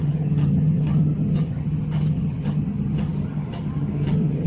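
A motor humming steadily and low, with sharp ticks about twice a second.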